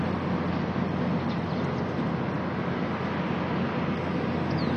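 Steady outdoor background noise with a few faint, short bird chirps, about one and a half seconds in and again near the end.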